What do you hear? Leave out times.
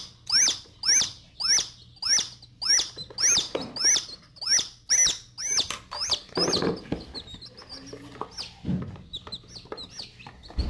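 A newly hatched chick peeping loudly and insistently while held in a hand.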